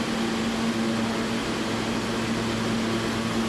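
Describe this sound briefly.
R160A subway train standing at the platform with a steady electrical hum.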